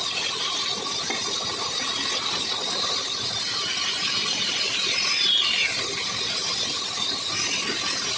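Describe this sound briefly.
Band saw running steadily while a wooden block is fed through its blade, a constant whine with a hiss of the blade cutting the wood.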